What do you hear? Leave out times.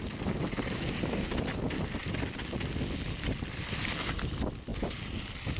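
Wind rushing over the microphone of a camera riding a YT mountain bike at speed down a rough gravel and rock trail, mixed with the rumble and rattle of the tyres and bike over loose stones and the odd sharp knock.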